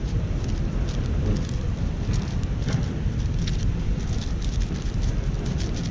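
Rapid, irregular clicking and clacking of a MoYu AoShi WR M 6x6 speed cube's layers being turned by hand, over a steady low rumble of hall background noise.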